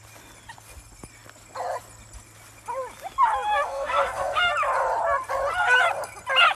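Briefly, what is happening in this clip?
A pack of beagles baying on a rabbit's track, many voices overlapping. It starts after a quieter spell.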